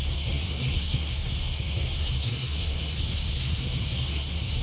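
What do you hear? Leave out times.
Steady wind rumble on the microphone with a constant high hiss over it, unchanging throughout.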